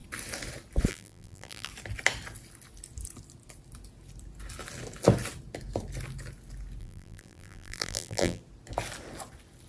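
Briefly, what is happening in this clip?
Glossy slime, full of glitter, sequins and beads, being squished, stretched and folded by hand in a glass bowl: irregular sticky crackles and pops.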